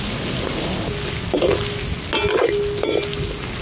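Diced potatoes frying in oil in a metal kadhai, sizzling steadily, while a perforated metal spoon stirs and scrapes them. The spoon knocks against the pan several times, each knock ringing briefly with a metallic tone.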